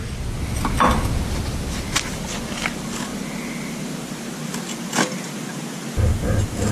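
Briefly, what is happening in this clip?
A few sharp metallic clinks of a steel combination wrench against the hydraulic line fittings on a mini excavator's final drive motor.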